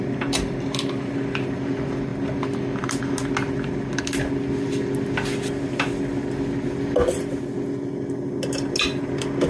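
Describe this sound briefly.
Steady hum of a Ninja Speedi air fryer running on its steam setting, with light clicks and taps of a plastic yogurt tub being opened and handled.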